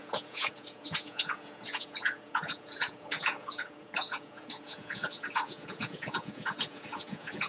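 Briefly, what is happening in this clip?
Felt-tip marker scribbling on paper to colour in, in stretches of fast scratchy strokes with many quick ticks and taps of the tip between them. A faint steady hum runs underneath.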